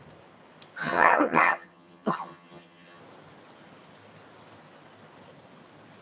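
A person coughing: three rough coughs within about a second and a half, starting about a second in, the first two loudest.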